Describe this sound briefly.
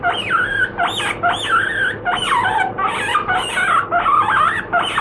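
Abyssinian guinea pig giving a long, warbling 'kyuiiin' squeal, sliding quickly up and down in pitch.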